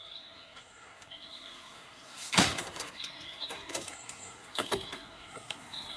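Birds chirping, with one loud thump about two seconds in and a few lighter knocks after it.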